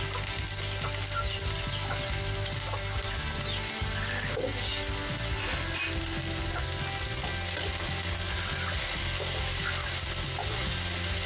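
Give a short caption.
Chopped okra and onion frying in oil in a metal karahi, with a steady sizzle throughout. A spatula scrapes and clacks against the pan as it stirs.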